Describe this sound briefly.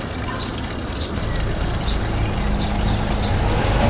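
Water running in a stream.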